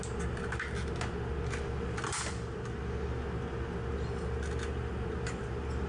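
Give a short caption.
Scattered small plastic clicks and taps as gauge stepper motors are pressed onto an instrument cluster circuit board and their pins pushed through the holes. Under them runs a steady low hum.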